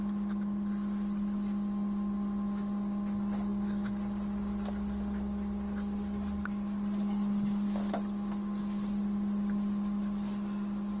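Trolleybus's steady electrical hum: one strong low tone with several higher tones above it. A deeper rumble underneath stops about six and a half seconds in, and a single sharp click comes a little later.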